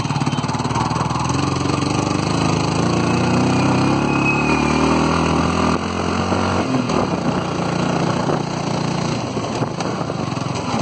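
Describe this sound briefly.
Yamaha R15 motorcycle engine running under way, heard from a camera mounted on the bike, with road noise.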